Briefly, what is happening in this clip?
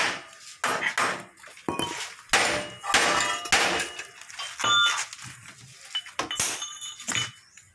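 Hand hammer striking steel rivets on a truck chassis rail: a long string of irregular, sharp metal-on-metal clanks, some ringing briefly.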